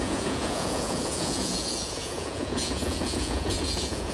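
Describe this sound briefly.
Freight train cars rolling past on steel rails.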